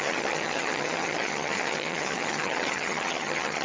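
Crowd applauding: many hands clapping at once in a loud, steady wash.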